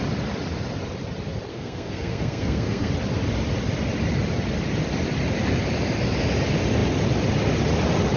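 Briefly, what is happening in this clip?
Rough storm surf breaking and washing in over the shore, a steady churning rush of water, with wind on the microphone.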